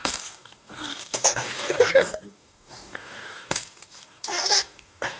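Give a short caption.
Three-month-old baby laughing in bursts of giggles and squeals, with a few short sharp clicks as the hanging toys are hit.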